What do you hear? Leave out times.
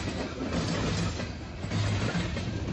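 CSX freight train's cars rolling past at close range.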